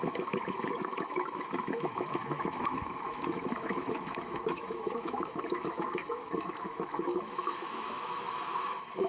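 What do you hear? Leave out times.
A scuba diver breathing through a regulator underwater: continuous bubbling and gurgling of exhaled air.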